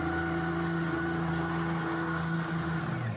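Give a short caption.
Cummins ISB turbo-diesel in a Ford F1 pickup revving up and down hard while the rear tyres squeal and skid through burnout donuts.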